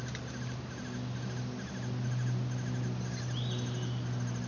Wooded area, Reading University Campus, Reading, UK - Baby woodpeckers?
I have recently discovered a beautiful pocket of woodland at the fringes of the Harris Gardens in the grounds of Reading University and I wanted to go there to listen to the sounds of the birds who are all very busily chirruping away just now with their babies and their nests. I found a nice clearing, resonant with the songs of birds, but then became aware of something – amplified through my microphones – high up and high pitched in the trees. Luckily I was recording using Chris-Watson’s pro-tip to attach two omni-directional microphones to a coathanger. This gives you a lovely stereo impression of ambient sound, but it also means that when you hear a difficult-to-access sound that is high up, you can wedge your coathanger on a stick and poke it up to the source. That is what I did, standing in a clearing still and near to a tree, watched over by two anxious woodpeckers. I think this sound is what I heard – the sound of their babies in a nest inside the tree. Isn’t it amazing?